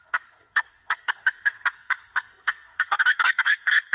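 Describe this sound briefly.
Turkey yelping.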